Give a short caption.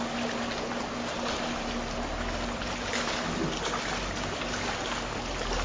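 Distant personal watercraft towing a water skier.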